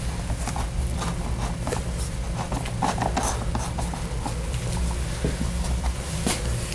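Screwdriver driving screws into a motorcycle's plastic airbox lid: faint, irregular clicks and scratching as the tip and threads turn, over a low steady hum.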